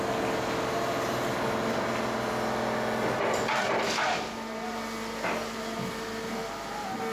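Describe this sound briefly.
Plastic injection moulding machine running, a steady mechanical hum with a constant tone.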